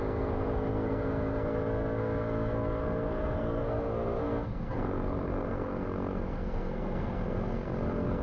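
2023 Honda Grom's single-cylinder engine, with an aftermarket exhaust, running under heavy load on a steep uphill; the rider says the bike is struggling and not liking it. The engine note climbs slowly, breaks briefly about halfway through and picks up again, over steady wind noise.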